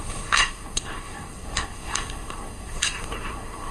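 Metal sling hardware clicking as a GI web sling is threaded through a rifle's sling swivel: four or five sharp, separate clicks, the loudest under half a second in.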